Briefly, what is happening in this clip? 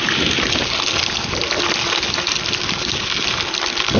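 Mountain bike riding fast over a loose gravel track: a dense, steady crackle and rattle of the tyres on stones and the bike shaking, with wind noise on the microphone.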